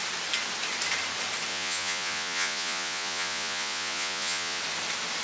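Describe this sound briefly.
Rain shower falling steadily, with frequent sharp drops striking close by.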